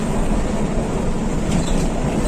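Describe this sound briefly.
Intercity coach bus driving at speed, heard from inside the cabin: a loud, steady rumble of engine and road noise.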